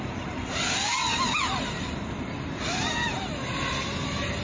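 GEPRC Mark5 5-inch FPV freestyle quadcopter's brushless motors whining in bursts as the throttle is punched and cut during tricks, the pitch rising then falling each time. The loudest burst comes about a second in, a fainter one near the middle, and another rising near the end.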